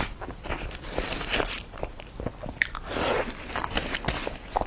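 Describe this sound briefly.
Close-miked eating sounds: biting and chewing a flaky egg tart, with crinkling and rustling of a paper pastry liner being peeled off a snow-skin mochi.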